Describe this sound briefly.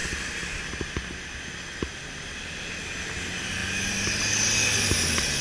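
Low street traffic noise heard from a bicycle-mounted GoPro.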